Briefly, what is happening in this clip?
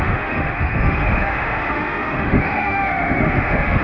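Electric fishing reel's motor whining steadily as it winds line up from deep water.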